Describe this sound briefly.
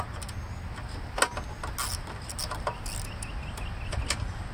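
Ratchet and socket working bolts on a Briggs & Stratton Classic lawnmower engine: short metallic clicks and clinks at uneven intervals as the tool is turned and handled.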